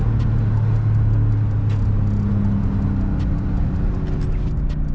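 2021 Nissan Titan Pro-4X's 5.6-litre V8 running through true-dual Flowmaster Super 10 mufflers joined by an X-pipe, heard from inside the cab while driving. A steady low exhaust note that shifts in pitch about two seconds in and again near the end.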